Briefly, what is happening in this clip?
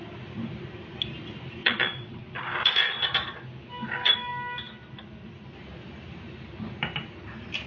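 Small cut-glass bowls knocking and clinking against each other and the glass mixing bowl as they are handled and set down.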